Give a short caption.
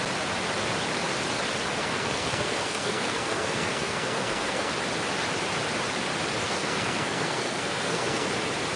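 Mountain river rushing over rocks in whitewater rapids: a steady, unbroken rush of water.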